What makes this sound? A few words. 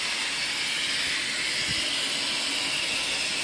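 spray can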